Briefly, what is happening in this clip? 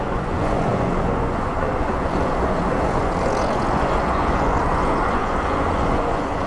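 Motorcycle riding in city traffic: a steady mix of engine, road and wind noise, with surrounding traffic.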